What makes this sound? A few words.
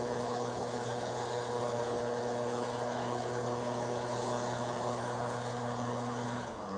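engine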